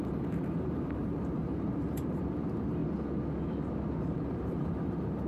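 Airbus A320 passenger cabin at cruise: the steady, even rush of the jet engines and the airflow over the fuselage, heard from a window seat.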